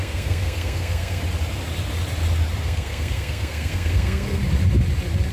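Low, uneven rumble of wind buffeting a phone microphone, with faint background noise above it.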